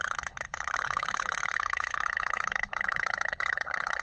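Tin pop-pop steam boat toy running: its candle-heated boiler puts out a fast, even putt-putt, breaking off briefly a couple of times.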